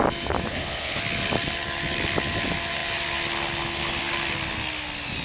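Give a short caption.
Mikado Logo 550 SX electric RC helicopter flying: a steady high motor whine over the rotor noise.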